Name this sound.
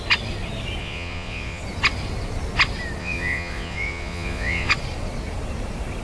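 woodpecker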